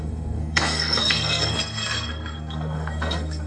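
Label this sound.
glass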